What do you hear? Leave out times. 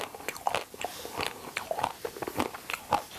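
Close-miked biting and chewing of a frozen Okdongja milk caramel ice cream bar: a dense, irregular run of crunches and crackles as the hard frozen bar is bitten and chewed.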